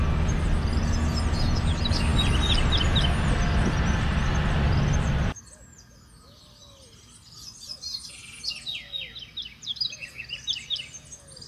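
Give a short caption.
Many birds chirping and calling over a steady low rumble.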